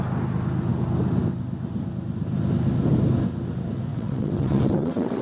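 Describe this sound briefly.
Two GE ES44AC Gevo diesel-electric locomotives approach and pass at restricted speed. Their engine drone grows louder as they near.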